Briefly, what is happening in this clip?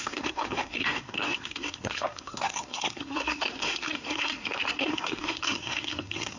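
Close-miked eating sounds: wet chewing and mouth clicks from a mouthful of seafood boil drenched in thick sauce, going on irregularly throughout.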